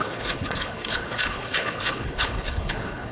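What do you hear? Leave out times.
Rusty conduit bushing being unscrewed from an electrical junction box, worked by hand and with channel-lock pliers: a run of small, irregular metallic clicks and ticks.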